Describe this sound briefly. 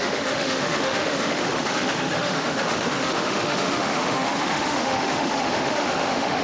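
Narrow-gauge steam-hauled freight train approaching along the track, growing steadily louder throughout, with wheels clacking over the rail joints as it comes close.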